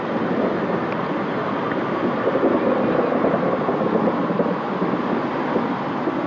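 Caledonian Railway No. 123, a 4-2-2 single-driver steam locomotive, moving slowly past close by: a steady, noisy rumble and hiss of the engine.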